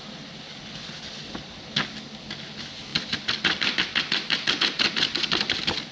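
A small vial packed with dry palladium-on-carbon powder being tapped: one sharp click about one and a half seconds in, then a quick, even run of light clicks, about six a second, for some three seconds.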